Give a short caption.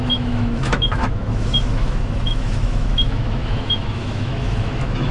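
A John Deere tractor's diesel engine runs steadily, heard from inside the cab.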